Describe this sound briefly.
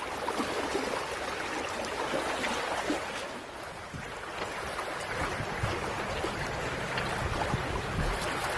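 Small waves lapping on a pebbly loch shore with wind, a steady rushing wash with a low, uneven rumble of wind on the microphone.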